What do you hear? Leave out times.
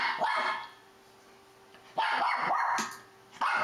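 Shih tzu barking in rapid bursts of several yaps each, broken by short pauses, about six bursts in all.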